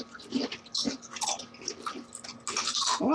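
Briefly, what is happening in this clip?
Several people biting and chewing crisp Lay's potato chips, a scatter of irregular crunches.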